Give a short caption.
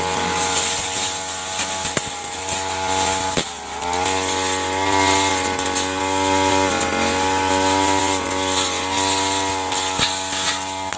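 Stihl 3001 backpack brush cutter's two-stroke engine running at high revs, its pitch dipping again and again as the blade bites into thick grass.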